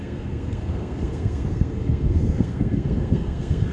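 Wind rumbling and buffeting on the microphone: a steady low, fluttering rumble.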